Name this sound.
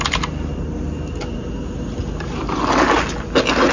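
keyboard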